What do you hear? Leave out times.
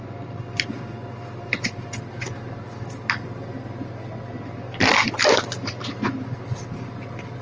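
Trading cards being thumbed through and slid over one another in the hands: scattered faint clicks with a few louder brief rustles.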